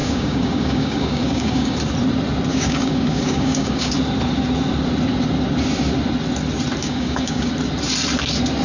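Steady low background hum, with faint clicks of trading cards being handled; a plastic card-pack wrapper crinkles in the hands near the end.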